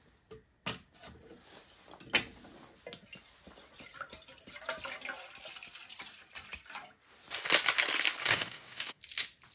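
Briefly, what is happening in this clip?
Clinks and knocks of an aluminium cooking pot and spirit-stove parts being handled and set down.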